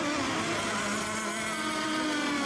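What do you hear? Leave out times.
Several radio-controlled racing boats running at full throttle together. Their high engine whines waver and glide up and down.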